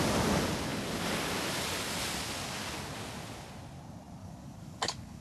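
Sea surf washing in a steady wash of noise that fades away over about four seconds. About four and a half seconds in comes a single sharp knock: a knife striking a coconut shell to crack it open.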